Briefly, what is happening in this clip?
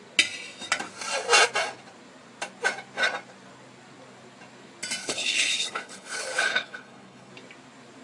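Potato sticks and their starchy water poured into a stainless-steel colander.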